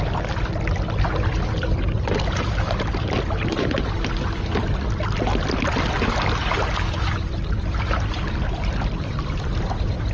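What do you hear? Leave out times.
People wading through shallow pond water, with repeated sloshing and splashing around their legs over a steady low rumble.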